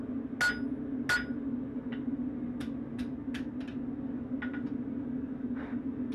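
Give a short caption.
Hand hammer striking hot horseshoe steel on a Hay Budden anvil while drawing it out.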